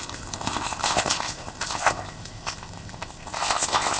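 Muddy, soapy water sloshing and splashing in a plastic tub as a hand swishes toy cars through it, with trickling and dripping; busier at the start and again near the end.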